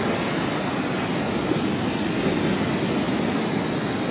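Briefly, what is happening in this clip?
Ocean surf breaking and washing up the shore: a steady rush of water that swells and eases.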